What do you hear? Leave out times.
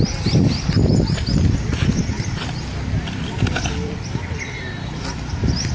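Outdoor ambience with birds giving runs of quick, high rising chirps several times.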